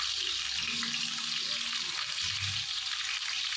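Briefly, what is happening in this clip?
Chopped onion and green chillies sizzling loudly in hot oil in a non-stick kadai.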